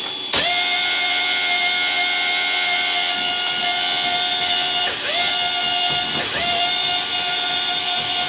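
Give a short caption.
Disk drive of a Compaq LTE Elite laptop and its SmartStation dock giving faint clicks.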